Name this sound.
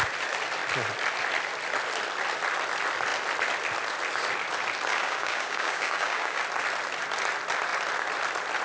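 applause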